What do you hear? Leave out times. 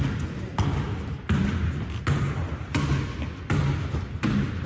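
Basketballs being dribbled on a hardwood gym floor.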